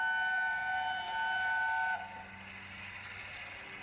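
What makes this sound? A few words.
train whistle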